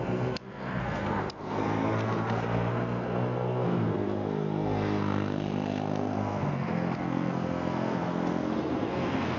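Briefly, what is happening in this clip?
Engine and road noise heard from inside a moving vehicle, the engine pitch rising and falling as it speeds up and slows down, with a few sharp knocks from bumps.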